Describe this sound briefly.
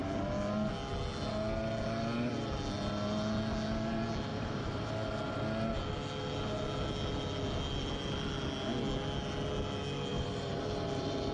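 Small pit bike engines running at speed, their pitch rising and falling with the throttle.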